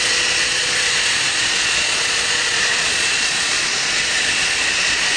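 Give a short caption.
Mini indoor RC helicopter's small electric motors and rotors running in flight: a steady high-pitched whine whose pitch wavers slightly up and down.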